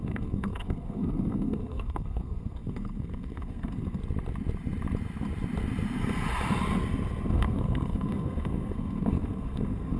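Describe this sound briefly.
Wind buffeting the microphone of a bike-mounted action camera in its housing while a touring bicycle rolls along a paved road: a steady low rumble of wind and tyre noise.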